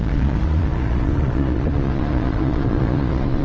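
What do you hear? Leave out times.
A 2018 Yamaha F90 four-stroke outboard running at speed, a steady engine hum over a loud rush of wind and spray from the wake.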